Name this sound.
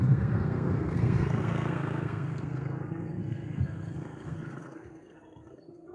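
vehicle engine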